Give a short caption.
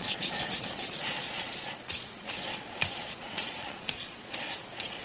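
Micro-Mesh 3600-grit abrasive pad rubbing over a filled chip repair on a ceramic plate in a quick run of short, faint strokes. Each stroke is a one-way push, not back-and-forth, as the fine grit levels and polishes the patch.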